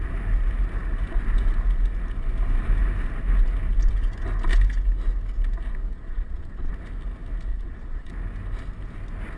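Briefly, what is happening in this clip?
Wind buffeting the microphone of a helmet-mounted GoPro with a steady low rumble, over the rattle of a Giant Glory downhill mountain bike's tyres and frame riding a rocky dirt trail, with occasional sharp knocks as it hits rocks and bumps.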